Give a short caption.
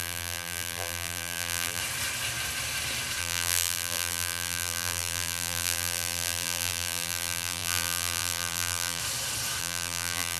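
Raw chicken pieces frying in hot vegetable oil and curry powder in a pot, a steady sizzle with a few sharp clicks of metal tongs against the pot.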